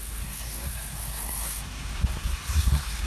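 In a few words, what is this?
hiss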